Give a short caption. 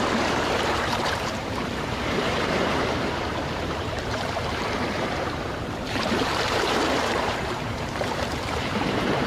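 Sea waves washing onto a sandy beach.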